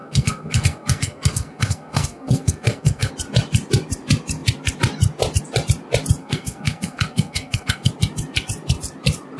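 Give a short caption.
Hair cracking during an Indian head massage.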